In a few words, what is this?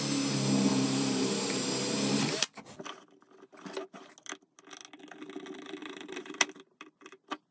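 power tool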